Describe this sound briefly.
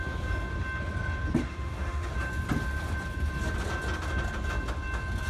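Freight train cars rolling past.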